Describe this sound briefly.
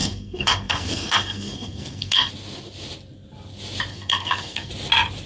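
Small china plates and spoons clinking as food is served out onto the plates: scattered sharp clinks.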